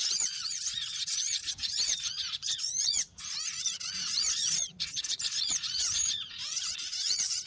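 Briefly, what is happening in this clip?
A crowd of olive-backed sunbirds calling all at once: dense, overlapping high chirps and quick rising-and-falling whistles, a sunbird lure call.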